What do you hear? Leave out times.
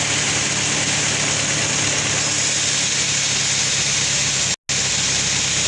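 Vertical band sawmill running steadily, with its drive humming under the noise of the blade as it rips a large albasia log lengthwise.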